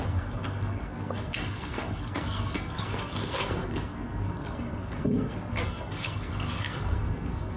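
Close-miked eating sounds: wet biting and chewing of juicy watermelon, with small smacks and clicks. There is one louder thump about five seconds in.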